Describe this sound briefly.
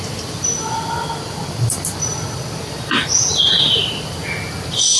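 Birds calling in the background: short high chirps and whistles.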